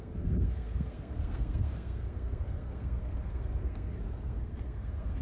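Steady low rumble of a safari minivan driving on a dirt track, heard from inside the cabin, with a low thump about half a second in and a smaller one about a second later.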